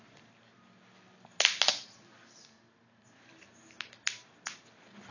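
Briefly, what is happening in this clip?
Handling and unwrapping of a snapback cap: plastic wrap crinkling.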